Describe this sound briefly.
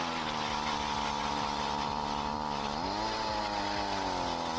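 Power ice auger drilling through lake ice.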